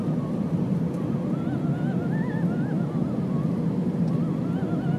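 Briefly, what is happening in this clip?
Airliner cabin noise: a steady low rumble of the jet engines and airflow, heard from a window seat as the plane descends low to land. A faint wavering whine runs over it.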